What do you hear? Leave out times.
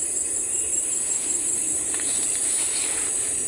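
Insects calling in a steady high chorus that pulses rapidly.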